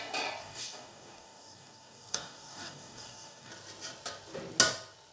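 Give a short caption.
Metal spoon stirring and scooping cooked rice in a metal pot, with a series of sharp scrapes and clinks against the pot.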